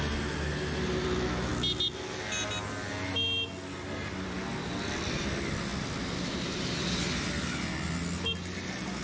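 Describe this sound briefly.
A procession of Simson two-stroke mopeds, motorcycles and scooters riding past one after another, each engine swelling and fading as it goes by. Short horn toots sound several times.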